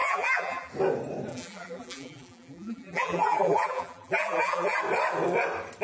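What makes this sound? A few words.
dog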